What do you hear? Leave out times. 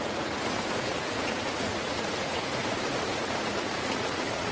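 Heavy rain falling in a steady downpour on tree leaves and roofs, an even, unbroken hiss of water.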